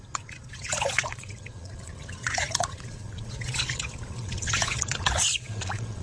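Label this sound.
water splashing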